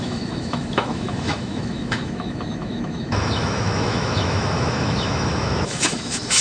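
Several sharp knocks and clacks of a white plastic picture frame being handled and set down on a hospital overbed table, after a stretch of quiet room tone and a steady high-pitched hum with a hiss.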